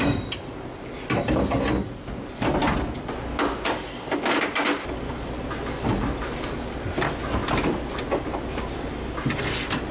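A bucket seat being set down into a stripped car's floor and shifted into place, with a string of knocks and scrapes against its mounts and the roll cage, then creaks and bumps as someone climbs in and settles into it. A steady low hum runs under the second half.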